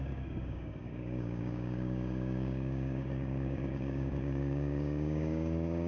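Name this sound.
motorcycle engine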